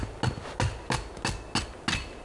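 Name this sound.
wood strikes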